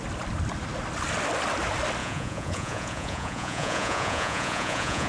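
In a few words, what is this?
waves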